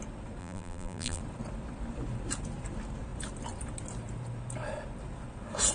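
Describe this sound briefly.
Close-miked eating of Schezwan noodles.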